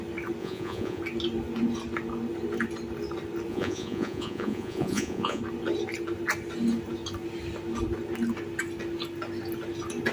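Close-up sounds of a person chewing crispy fried tahu bakso with rice: many small, irregular mouth clicks and chewing noises, over a faint steady hum.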